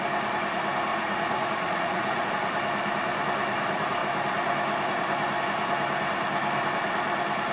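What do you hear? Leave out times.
Knee mill running with a steady even hum from its motor and spindle, as a fluted cutter works a row of holes in square steel tubing clamped in the milling vise.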